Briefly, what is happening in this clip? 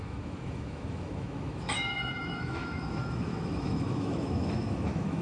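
Melbourne Z3-class tram rolling into the stop with a low rumble that grows louder.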